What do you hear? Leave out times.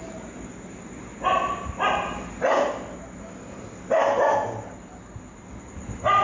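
Street dogs barking.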